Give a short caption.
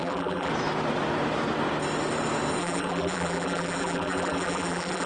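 Diesel railcar engine running with a steady low drone, from a KiHa 66/67 set.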